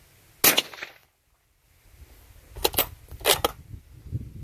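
A single suppressed shot from a Remington 700 .308 bolt-action rifle fitted with a Saker 762 suppressor, a sharp crack with a short ringing tail about half a second in. About two seconds later comes a quick series of four or five metallic clicks as the bolt is worked to chamber the next round.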